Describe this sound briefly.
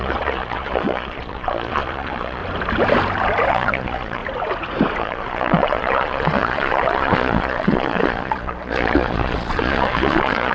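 Fast, shallow river riffle rushing steadily, with irregular splashes and sloshing in the water close by as a hooked rainbow trout is played near the surface.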